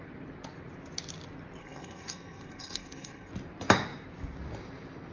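A fresh chili pepper pod being chewed: a run of faint, crisp crunches and mouth clicks, with one sharper click about three and a half seconds in.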